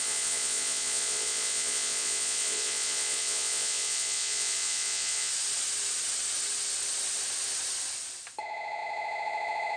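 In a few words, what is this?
departure bell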